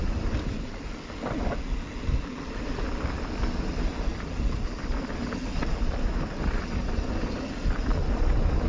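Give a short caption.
Mountain bike descending a trail at speed, heard from a camera on the rider: wind rushing over the microphone with the tyres and bike rumbling and knocking over the rough ground.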